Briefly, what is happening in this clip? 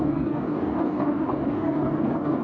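Southend Pier Railway train running along the pier.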